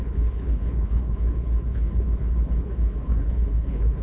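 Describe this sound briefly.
Steady low rumble of background noise, with a faint constant whine and a few light clicks.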